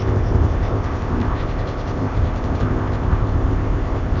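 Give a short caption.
Colored pencil scratching across textured watercolor paper in many short, repeated strokes as rock texture is shaded in.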